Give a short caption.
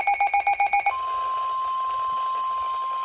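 Midland NOAA weather radio sounding a warning alert.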